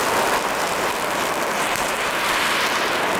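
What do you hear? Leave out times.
Large Klasek spinner fountain burning on the ground, giving a loud, steady hiss of spraying sparks. It is not spinning, so the hiss stays even.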